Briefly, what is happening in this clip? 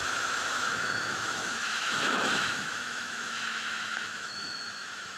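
Wind rush and engine of a sport motorcycle riding on a highway.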